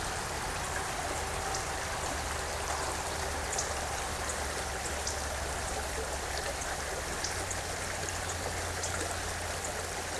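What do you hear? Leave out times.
Creek water flowing steadily, a continuous rush with faint small splashes.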